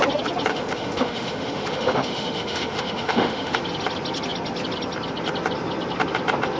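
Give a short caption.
Knife slicing shallots on a wooden chopping block.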